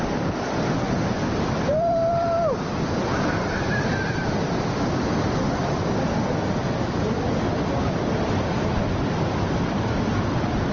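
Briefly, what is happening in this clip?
Amboli waterfall's steady rush of falling water, close and loud, with wind buffeting the microphone.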